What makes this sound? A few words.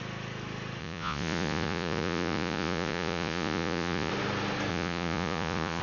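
riding lawn mower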